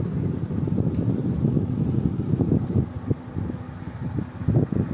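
Low, fluttering rumble of moving air buffeting the microphone, with no speech.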